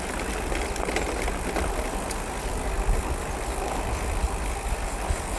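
Mountain bike rolling down a dirt track: steady tyre and ride noise with wind rumbling on the microphone, and a couple of sharp clicks from the bike, one about half a second in.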